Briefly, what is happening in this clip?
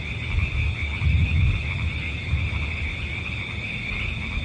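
Continuous high-pitched chorus of calling frogs and insects, steady and unbroken. Underneath are faint, irregular low rustles and knocks from paper being handled and folded.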